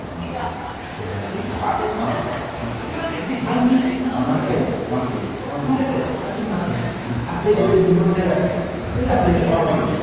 Saint Louis, Senegal - Wolof Language Class
Ambient recording of a Wolof language class at Waaw Centre for Art and Design. Recorded on a Zoom H4 recorder.
Rao, Saint-Louis, Senegal, 10 April 2013